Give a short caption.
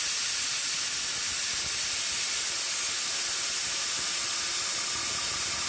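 A few scattered clanks and knocks from steel plates being handled.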